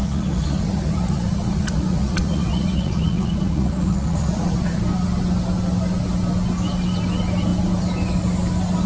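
A steady low mechanical hum, like an engine running, with faint birds calling over it: two short runs of quick high repeated notes, one about two and a half seconds in and one near the end, and two sharp clicks about half a second apart between one and a half and two and a half seconds in.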